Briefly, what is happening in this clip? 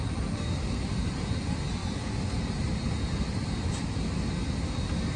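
Airliner cabin noise: a steady low rumble with a hiss above it.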